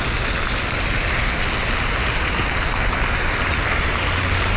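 Pond fountain spraying water: a steady, rain-like splashing hiss that drowns out other sounds.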